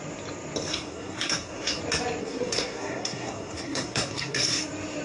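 Metal fork clinking and scraping against a steel plate while picking up instant noodles: a scatter of light, quiet clicks from about half a second in until about four and a half seconds in.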